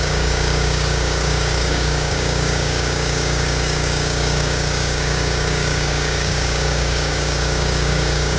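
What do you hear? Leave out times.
Honda gasoline pressure washer's small single-cylinder four-stroke engine running steadily, with the hiss of the spray from the wand.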